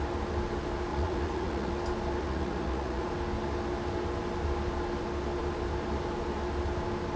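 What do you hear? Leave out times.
A shot timer beeps.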